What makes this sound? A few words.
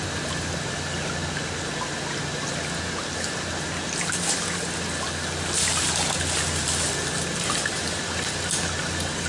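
footsteps in brush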